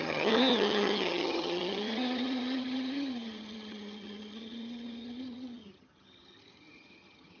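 Whine of a 1/8-scale RC snowmobile's Tekin T8 brushless electric motor and track drive running across snow. The pitch rises briefly about half a second in, then holds steady and fades as the sled moves away, dropping out about six seconds in.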